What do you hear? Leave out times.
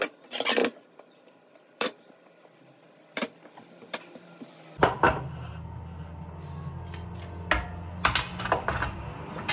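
Metal gas-hob burner caps clinking and clattering as they are dried with a cloth and set back onto the burners one by one. The sharp clinks come irregularly.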